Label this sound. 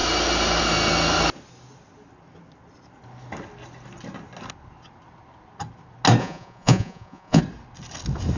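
drill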